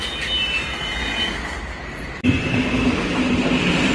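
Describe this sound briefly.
ČD class 193 Siemens Vectron electric locomotive hauling a EuroCity train past at speed.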